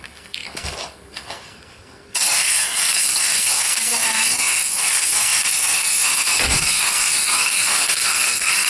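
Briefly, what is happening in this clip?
Aerosol can of yellow spray paint hissing as a first coat goes onto a metal license plate.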